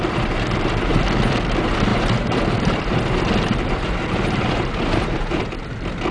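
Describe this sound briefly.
Jeep driving on a corrugated gravel road, heard from inside: its engine running under a steady, loud noise of tyres on the washboarded gravel.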